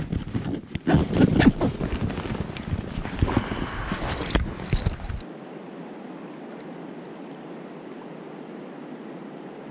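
Clothing rustling and footsteps on gravel, with scattered small knocks of handled gear. About five and a half seconds in this cuts to a steady, even rush of flowing river water.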